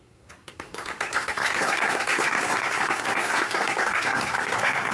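Audience applauding: a room full of people clapping, starting about a second in after a brief hush.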